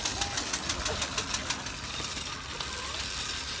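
1899 Star Benz's single-cylinder engine chugging with slow, evenly spaced beats, about six or seven a second, fading after the first couple of seconds as the car pulls away.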